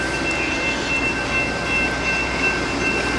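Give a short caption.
Freight train noise.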